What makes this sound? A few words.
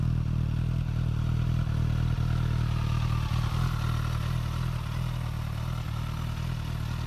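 motorcycle engine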